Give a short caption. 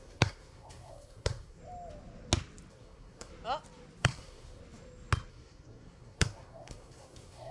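Volleyball being struck back and forth by hand and forearm in a long rally on a sand court.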